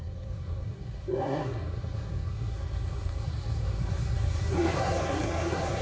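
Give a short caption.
Florida East Coast freight locomotive's air horn sounding for a grade crossing.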